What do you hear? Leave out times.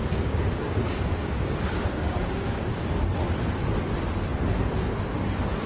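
Freight cars rolling past: a steady rumble of steel wheels on the rails.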